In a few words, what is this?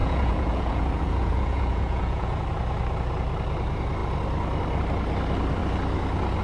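truck engine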